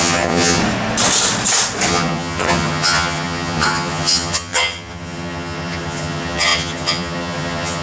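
Glass and ceramic bowls clinking and knocking as tzatziki is served: scattered sharp clinks, several close together about one and a half seconds in and more later on.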